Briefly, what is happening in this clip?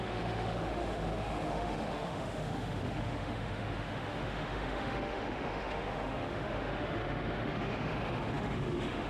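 Forklift engine running steadily as the truck manoeuvres.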